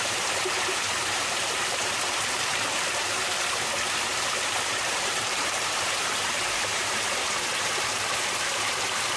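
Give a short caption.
Shallow creek running over a low rock ledge in many small cascades: a steady, even rush of water.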